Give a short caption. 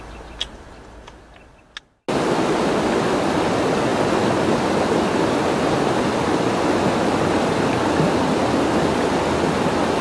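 A few faint clicks from cutlery and food handling while eating, fading out.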